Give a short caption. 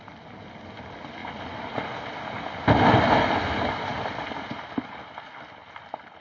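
Rockfall.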